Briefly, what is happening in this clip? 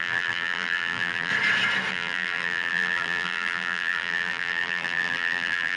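HO-scale Korea Brass U25C model diesel locomotive with a TCS WOWsound decoder, pulling a long freight train: the decoder's diesel engine sound from the locomotive's small speaker runs together with a steady rattle of the wheels rolling on the track.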